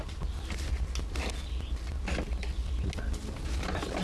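Scattered clicks and knocks of parts being handled as the engine control unit compartment in a car's engine bay is taken apart, over a steady low hum.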